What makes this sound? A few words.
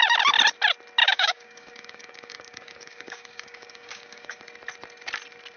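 hose fitting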